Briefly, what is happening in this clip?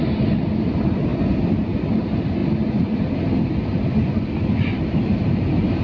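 Jet airliner cabin noise heard from a window seat near the wing: a steady low rumble of engine and airflow with a hiss above it, during the low descent over the city.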